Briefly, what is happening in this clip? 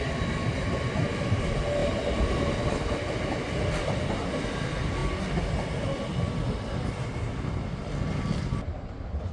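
LNER Azuma train running along the line beside the platform.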